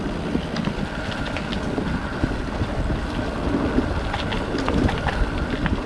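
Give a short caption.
Wind buffeting the microphone over the rumble of a Trek Marlin 7 mountain bike's tyres rolling on a dirt trail, with scattered light clicks and rattles from the bike.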